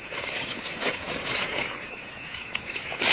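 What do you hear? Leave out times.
A small knife scraping and digging into soil and dry leaf litter around mushrooms, giving scattered light scratches and rustles.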